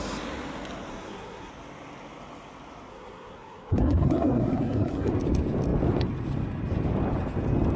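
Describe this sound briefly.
Wind rumbling over the microphone of a camera riding along on an e-bike, mixed with road noise.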